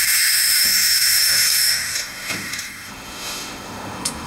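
Hiss of a spray blown through a thin straw nozzle into the freshly tapped threaded hole of a bandsaw wheel shaft. It stops about one and a half seconds in, followed by a few faint clicks and a short tick near the end.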